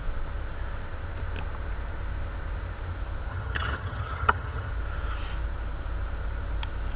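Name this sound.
tweezers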